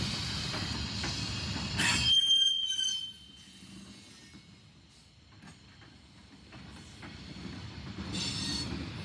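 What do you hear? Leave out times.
Train cars rolling slowly past, with steel wheels squealing at times in high tones.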